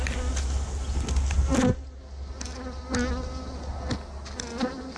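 Honeybees buzzing around their hive: a steady hum of many bees, with single bees flying close past the microphone, the loudest pass just under two seconds in.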